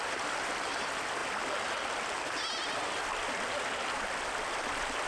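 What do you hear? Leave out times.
Spanish goats bleating: several short, wavering calls spread through.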